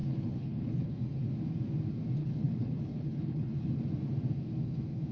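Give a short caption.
Steady low drone inside a jet airliner's cabin in flight: engine and airflow noise heard at a window seat.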